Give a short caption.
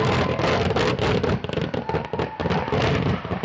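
Vedikettu fireworks display going off: a dense, rapid barrage of loud firecracker bangs, one cracking straight into the next without a break.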